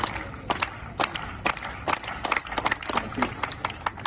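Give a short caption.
Scattered applause from a small crowd of spectators.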